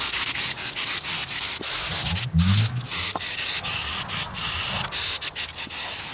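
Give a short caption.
Wooden spoon rubbed back and forth by hand on a flat abrasive sanding mesh: a steady gritty scratching with brief breaks between strokes.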